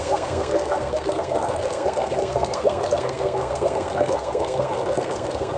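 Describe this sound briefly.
Dry ice (solid CO2) bubbling in a sink full of water, a steady dense bubbling as the gas escapes.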